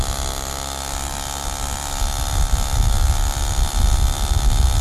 Greece: Naxos: Scooter ride up the hill/ Mit dem Roller den Berg hoch